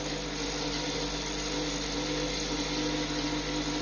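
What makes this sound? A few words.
espresso machine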